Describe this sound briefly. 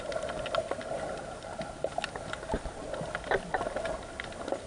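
Underwater ambience recorded by a camera held beneath the sea surface.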